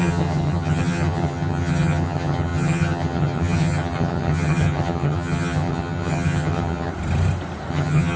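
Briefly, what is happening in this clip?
Rice combine harvester running as it unloads grain through its auger.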